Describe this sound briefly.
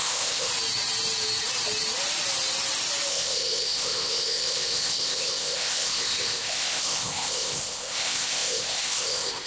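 Angle grinder grinding a steel tube frame: a high whine over a steady hiss, its pitch wavering as the disc is pressed onto the metal.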